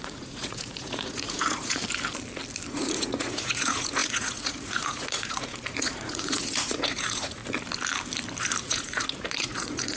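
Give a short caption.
Crispy garlic fried chicken being bitten and chewed close to the microphone.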